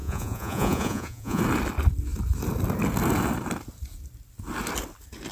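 A long-handled brush scraping across a concrete roof in repeated strokes, each about a second long, with short pauses between them.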